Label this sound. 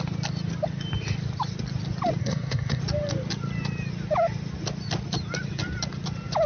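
francolin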